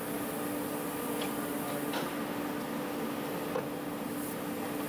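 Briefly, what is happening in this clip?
Steady hum of a Scharmann CNC horizontal floor borer running.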